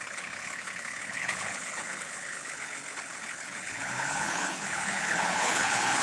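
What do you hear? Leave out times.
A four-wheel-drive wagon's engine revving up and down in repeated bursts as it struggles up a muddy slope, its wheels spinning in the mud.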